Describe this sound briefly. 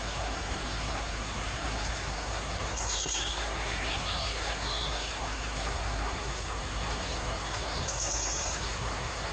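Night animal calls.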